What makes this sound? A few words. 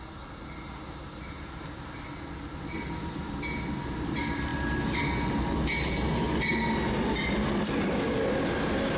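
passenger train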